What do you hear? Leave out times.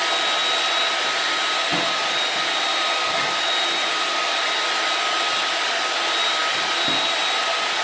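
Electric hand mixer running steadily with a high whine, its beaters whipping egg whites and sugar into a stiff meringue foam.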